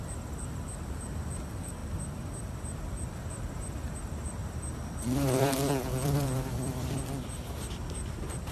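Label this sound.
bumblebee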